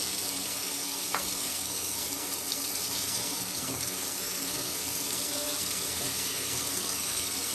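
Bathtub tap running steadily, the stream splashing over an air conditioner's cylindrical blower wheel held beneath it and into the tub.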